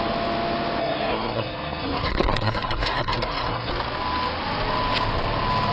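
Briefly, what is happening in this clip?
Wheel loader's diesel engine running steadily under load while pushing snow, heard from inside the cab.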